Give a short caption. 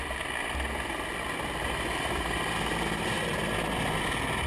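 Mil Mi-24 helicopter flying in low, its rotor and turboshaft engines growing steadily louder.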